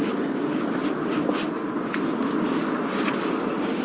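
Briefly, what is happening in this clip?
Handling noise from a hand-held phone: fingers rubbing and shifting over the microphone while walking, with a steady rustling rumble and a few sharp clicks.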